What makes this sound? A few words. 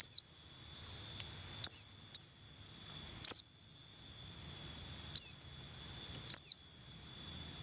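white-eye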